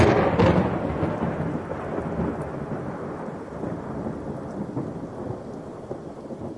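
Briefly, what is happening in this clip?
A peal of thunder.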